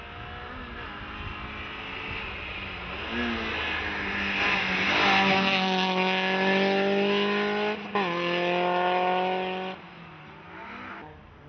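Peugeot 205 hillclimb car with a Mi16 16-valve four-cylinder engine accelerating hard uphill past, the engine note climbing through the revs with a quick upshift about seven and a half seconds in, then climbing again. It is loudest as the car passes close, stops abruptly about nine and a half seconds in, and a fainter engine sound follows.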